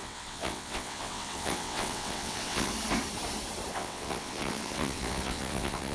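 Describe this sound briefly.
Great Northern electric multiple unit running into the platform, its wheels clicking over the rail joints in a quickening series.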